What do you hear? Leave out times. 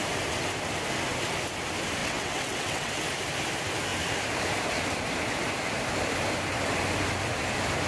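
Heavy rain pouring steadily onto tarpaulins and corrugated tin roofs and splashing into a flooded lane, a dense continuous hiss.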